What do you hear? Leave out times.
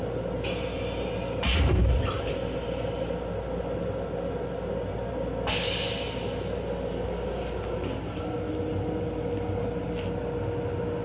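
Steady hum of a moving M7 commuter railcar heard from inside its restroom.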